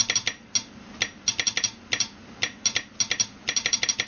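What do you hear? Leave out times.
Vintage telegraph sounder relay's armature clicking out a Morse code message as it is keyed: sharp clicks in uneven groups, with short pauses between letters.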